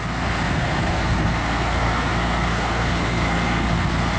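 Boom truck's engine running steadily while its National Crane telescoping boom extends.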